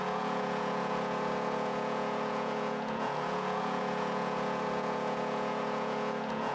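Buffalo Sabres arena goal horn blaring: a loud, steady horn blast that starts abruptly and holds on, with brief dips in its lower tones about three and six and a half seconds in.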